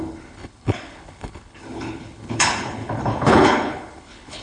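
Metal wheelbarrow frame tubes being handled and fitted together on a wooden tabletop: a few knocks and clatters, the loudest a little past halfway.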